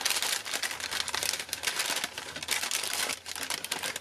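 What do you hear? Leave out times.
Baking paper crinkling and rustling as hands crumple it and press it into a round metal cake tin.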